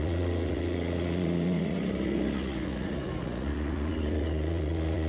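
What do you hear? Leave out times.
Straight-piped Detroit Diesel Series 60 inline-six in a Kenworth truck running under load on the road. Its exhaust pitch climbs and drops back several times as it pulls up through the gears.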